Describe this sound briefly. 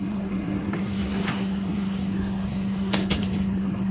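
Scania N230UD double-decker bus heard from inside the lower deck: its five-cylinder diesel idles with a steady hum while the bus stands, with a couple of light clicks.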